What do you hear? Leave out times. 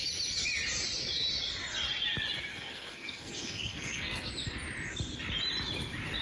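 Several songbirds singing at once: a steady mix of overlapping chirps, whistles and trills.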